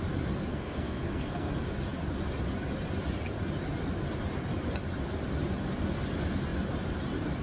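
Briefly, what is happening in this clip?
Instant noodles being slurped and eaten, with a few short sharp slurps or utensil clicks now and then, over a loud steady low rumble that runs throughout.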